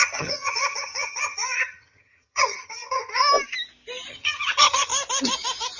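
Baby laughing hard: a high squeal breaking into quick rhythmic belly laughs, about five a second, a brief pause, then more bursts of laughter.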